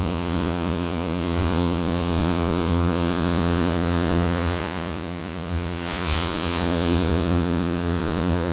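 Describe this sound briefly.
Ocean surf breaking and washing up the beach around a low-held microphone, swelling and easing as the waves come in, with wind buffeting the microphone.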